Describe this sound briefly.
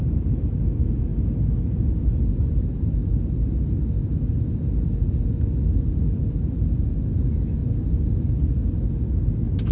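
Airbus A321 cabin noise on approach.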